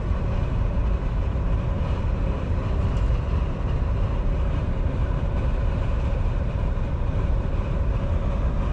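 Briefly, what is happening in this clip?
Steady cab noise inside a Volvo semi-truck at highway speed: the diesel engine's low drone mixed with tyre and road noise, even in level and pitch throughout.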